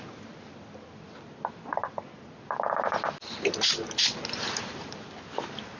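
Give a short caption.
Suction-cup ECG limb electrode pressed onto the skin.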